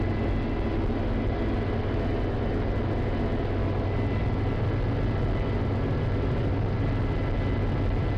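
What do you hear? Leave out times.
New Holland TR70 combine running steadily under load while harvesting, its engine and threshing machinery heard from inside the cab as a loud, even drone with steady high whines on top.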